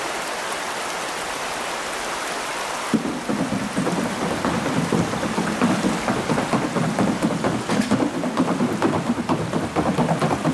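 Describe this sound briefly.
Wind buffeting the microphone.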